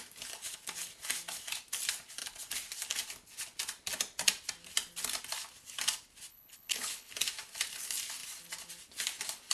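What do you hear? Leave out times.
Metal spoon stirring and scraping a damp, crumbly powder of borax, washing soda and Epsom salt with lemon juice in a plastic bowl: rapid, irregular scratching and clicking. The mix is still too dry to stick together.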